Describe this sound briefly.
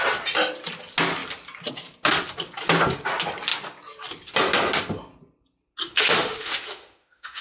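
Plastic water bottles being flipped and landing on a glass tabletop: a long run of sharp thuds and knocks, with a few short silent gaps.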